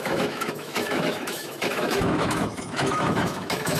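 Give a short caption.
Small punch press working steel discs, a dense, irregular run of metal clanks and clicks as the die strikes and the metal pieces knock together.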